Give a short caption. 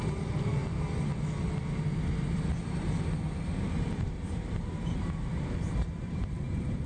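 Airbus A320 heard from inside the cabin as it rolls on the ground.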